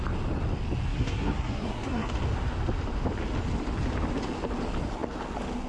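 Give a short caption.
Wind buffeting the microphone of a mountain bike rider's camera on the move, over a steady low rumble with scattered clicks and rattles from the bike on the trail.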